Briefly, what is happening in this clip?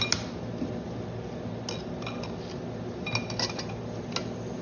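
Steel and friction clutch plates of a Turbo 400 (TH400) transmission clinking against each other and the clutch drum as they are set in one by one during clutch pack assembly.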